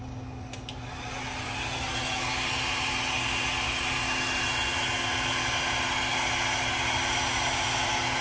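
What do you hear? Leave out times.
Handheld hair dryer running steadily on its high setting, blowing wet acrylic paint across a canvas.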